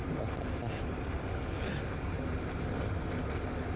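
A steady low rumble with a faint steady hum, with a couple of light clicks about half a second in.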